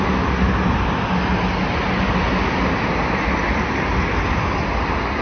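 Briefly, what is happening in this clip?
Steady city road traffic noise from cars driving past.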